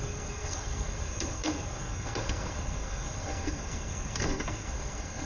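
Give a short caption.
Scattered light clicks and taps of small hard plastic parts being handled, about a dozen at irregular intervals, as a small LED lamp is fitted by hand.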